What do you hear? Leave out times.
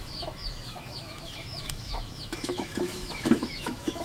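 Chickens clucking and cheeping steadily in the background, a rapid run of short high chirps throughout, with a few light knocks from handling on a steel tray.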